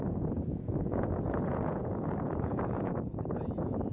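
Wind buffeting the camera microphone, a loud, steady, low noise.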